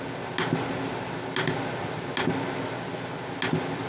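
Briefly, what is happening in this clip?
Clicking at a computer.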